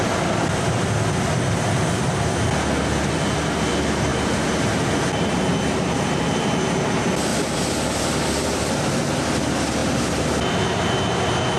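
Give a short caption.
Factory processing machinery running steadily, a dense, even mechanical rush with a faint high whine that comes and goes.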